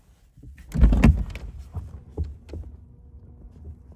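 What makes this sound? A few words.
handling noise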